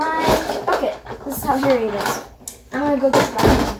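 Girls talking, with a knock about half a second in and a louder clatter near the end as toys and plastic buckets are handled.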